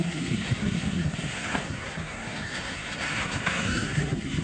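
Radio-controlled monster truck driving on a dirt track, its motor and gears giving a whine that rises and falls, with a gusty low rumble of wind on the microphone.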